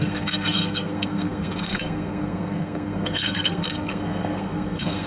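Iron ring and belt hook of a hand-forged iron multitool clinking together as they are handled, in a few short clusters of light metal taps.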